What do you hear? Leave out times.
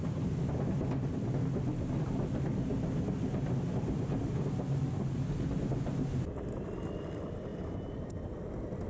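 Wind rushing over the microphone and the wheels of a Boosted electric skateboard rolling on pavement at speed.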